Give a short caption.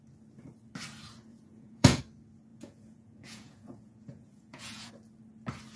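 Soft empanada dough being kneaded by hand on a wooden cutting board.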